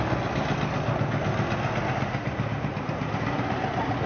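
Road traffic: motorbike, scooter and jeep engines running and passing close by, with a steady engine drone underneath.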